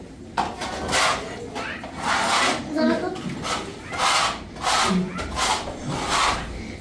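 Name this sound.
trowel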